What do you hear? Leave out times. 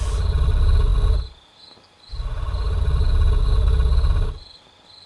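Loud, deep snoring.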